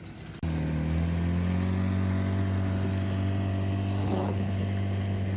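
A boat's outboard motor running steadily, heard close up from aboard. It cuts in abruptly just under a second in, replacing a quieter wash of wind and water.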